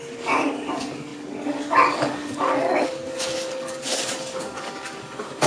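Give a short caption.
Poodle puppies yipping and giving short barks and growls in quick succession as they play-fight, one short call after another.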